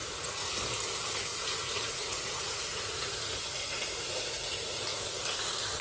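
Hot frying oil sizzling faintly and steadily in a pan, with a much louder burst of hissing about five and a half seconds in that lasts just over a second.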